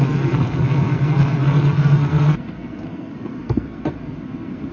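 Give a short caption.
Kitchen prep sounds.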